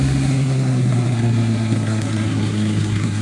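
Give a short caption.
Hawker Hurricane Mk.I's Rolls-Royce Merlin III V12 engine running on the ground, propeller turning, a loud steady drone.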